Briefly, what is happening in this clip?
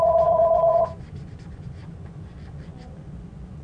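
Telephone ringing.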